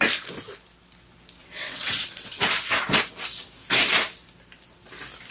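Clear plastic wrapping around a large cardboard box crinkling and rustling as it is handled, in a few short, soft spells.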